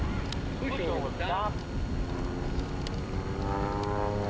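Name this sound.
propeller airplane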